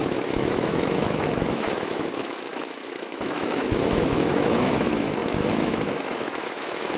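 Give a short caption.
Twin DLE-55RA single-cylinder two-stroke petrol engines of a large RC warbird model running close to an onboard camera.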